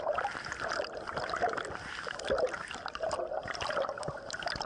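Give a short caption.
Churning water at the foot of a waterfall, heard through an action camera held under the surface of the plunge pool: a dense, constantly fluctuating rush of bubbling water.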